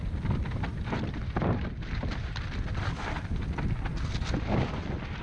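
Commencal Meta SX mountain bike riding fast over loose rocky scree: tyres crunching over stones and the bike rattling with a rapid, irregular run of knocks, over a heavy rumble of wind buffeting the GoPro microphone.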